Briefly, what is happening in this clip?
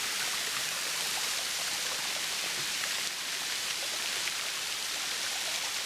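Flash-flood water rushing over gravel in a desert wadi: a steady, even hiss of flowing water.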